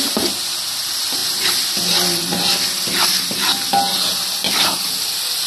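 Spice paste sizzling in hot oil in a metal wok while a spatula stirs and scrapes it around the pan, with a scrape every half second to a second over a steady hiss. The paste is being sautéed until it is cooked and the raw spice smell is gone.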